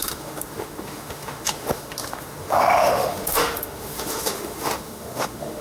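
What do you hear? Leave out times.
Close-up eating sounds: chewing and smacking on rice soaked in broth.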